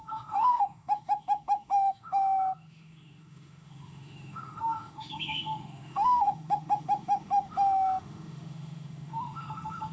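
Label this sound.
zebra dove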